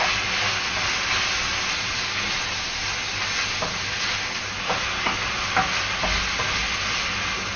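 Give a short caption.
Beef liver strips with sliced green peppers and garlic sizzling steadily in oil in a frying pan, stirred with a wooden spoon, with a few sharp taps along the way.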